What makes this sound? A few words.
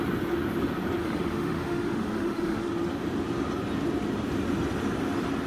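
freight train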